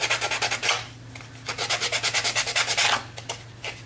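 Sandpaper rubbed by hand along the edges of a white-painted wooden block in quick, short back-and-forth strokes, roughing the paint to give it an aged look. Two runs of strokes with a brief pause about a second in.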